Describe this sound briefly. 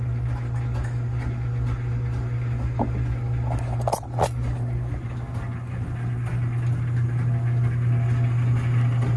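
Homemade quail plucker running empty: an old garage door opener motor spinning a plate of rubber plucker fingers in a plastic 5-gallon bucket, giving a steady low hum.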